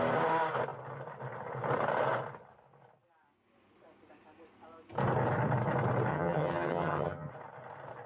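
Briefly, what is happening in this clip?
Twin-tub washing machine's wash motor and pulsator drive running in repeated bursts of hum and mechanical noise that stop and start again as the wash cycle reverses. The pulsator turns weakly enough to be held by hand, which points to either a worn, wobbling gearbox or a worn drive belt.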